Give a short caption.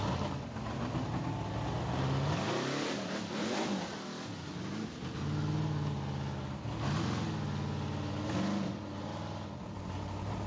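Rock bouncer buggy's engine revving hard in repeated bursts, the revs rising and falling over and over as it claws up a rocky hill climb.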